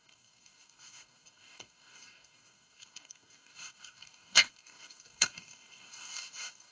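Boots and gloves scuffing and scraping on rock and loose gravel during a downclimb, with irregular small crunches and clicks. Two sharp knocks a little under a second apart come near the middle, the loudest sounds.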